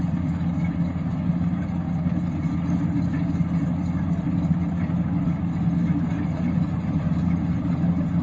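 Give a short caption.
An 88 hp combine harvester's engine running steadily with a low hum.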